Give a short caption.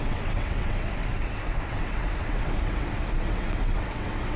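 Bluetran Lightning electric scooter ridden at speed on a smooth road: a steady rush of wind over a clip-on microphone and road noise.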